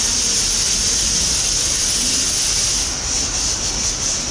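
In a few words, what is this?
hiss, water pour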